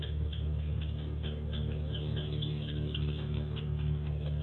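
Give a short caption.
Small tinder fire faintly crackling with irregular ticks and pops, over a steady low hum.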